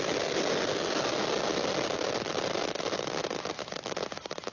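Fireworks going off: a dense steady hissing rush, then a rapid run of crackling pops from about three seconds in.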